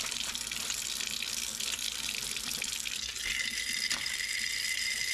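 Kitchen faucet running steadily into a sink as glass canning jars are rinsed and scrubbed under the stream. A steady high tone joins the water noise a little past halfway.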